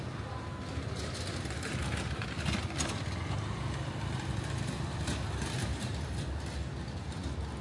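A vehicle engine idling with a steady low rumble, over general city street noise, with a few short sharp clicks.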